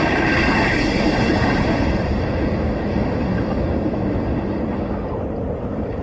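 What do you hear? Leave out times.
Outdoor ambience at Strokkur geyser: wind rumbling on the microphone and a murmuring crowd of onlookers.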